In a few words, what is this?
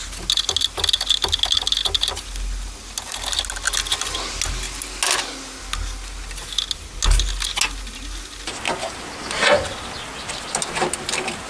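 hand tools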